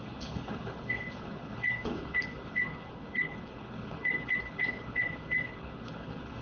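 Cordless phone keypad beeping as a number is dialed: about ten short beeps, all at the same pitch and unevenly spaced, one for each key press.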